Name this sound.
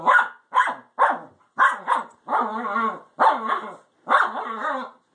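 dog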